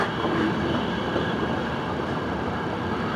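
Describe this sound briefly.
FS 'Caimano' electric locomotive and its long train of passenger and couchette coaches passing through a station: a loud, steady rumble of the train going by, with the wheels clattering over the rails.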